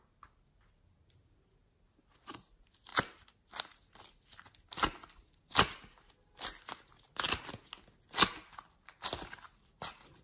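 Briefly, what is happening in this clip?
Hands squeezing and kneading glossy slime and soft clay, making sharp sticky clicks and pops in irregular clusters.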